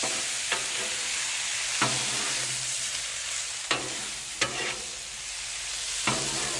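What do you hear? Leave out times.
Potatoes, bacon and egg sizzling on a Blackstone steel griddle, freshly splashed with white vinegar. A metal spatula stirs and scrapes them, with irregular sharp clacks against the griddle top.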